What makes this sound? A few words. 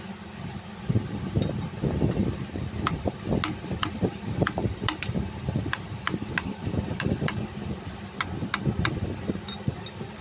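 oil seal installation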